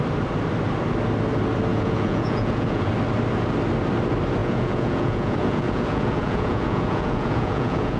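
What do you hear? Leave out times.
Car driving at a steady speed, heard from inside the cabin: a continuous mix of engine drone and tyre noise on the road, with a faint steady hum.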